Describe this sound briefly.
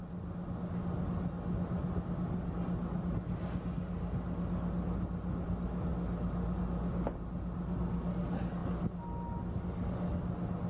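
Electric commuter train heard from inside the driver's cab while it stands: a steady low hum from its onboard equipment, with a couple of sharp clicks.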